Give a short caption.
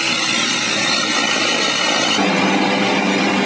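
Steady machine noise from the running SteamRay rotary engine and generator rig: a continuous high whine over hiss.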